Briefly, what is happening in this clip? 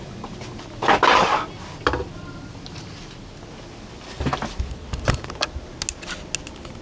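Handling noise from a handheld camera being swung about.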